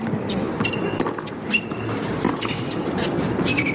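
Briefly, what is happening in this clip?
Tennis rally on a hard court.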